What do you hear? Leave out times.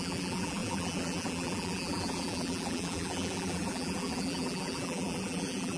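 Tractor engine running steadily under load, driving a cotton ginning machine through its PTO shaft and belt-driven pulleys.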